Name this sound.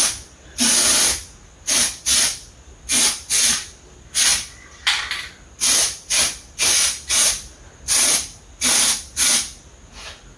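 spray can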